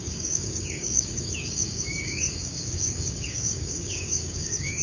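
Insects shrilling steadily in a high continuous buzz, with short whistled bird notes, some sliding down and some sliding up, repeating about every half second. A low rumble sits underneath.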